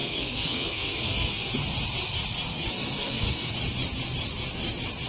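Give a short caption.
Chorus of cicadas singing loudly from roadside trees, a dense high-pitched buzz.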